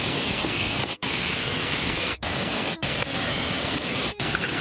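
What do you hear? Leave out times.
Loud, steady rush of running water from a rocky stream and small waterfall, with water pouring over the rocks.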